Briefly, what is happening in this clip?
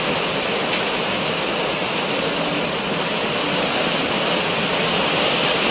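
Milk being poured in a stream into a pot of semolina soup (hssoua), over a steady hiss of rain.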